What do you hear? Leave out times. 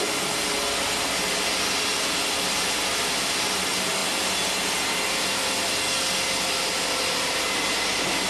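Steady, loud din of sawmill machinery.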